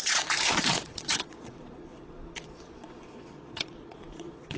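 Foil wrapper of a 2008-09 SPX hockey card pack being torn open and crinkled for about a second and a half, then a few faint ticks and rustles as the cards are handled.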